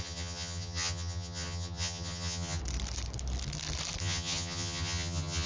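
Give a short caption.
Clear plastic bubble-wrap pouch crinkling and crackling as it is handled and opened by hand.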